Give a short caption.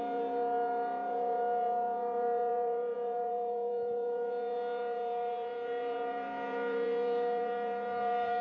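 ACA P-50 rotating outdoor warning siren sounding a steady-pitched chord, the alert signal rather than the wailing attack signal. Its loudness and brightness swell and fade repeatedly as the turning horn sweeps toward and away from the listener.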